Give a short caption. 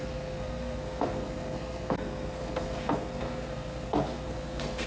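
Small wooden folding table rocking.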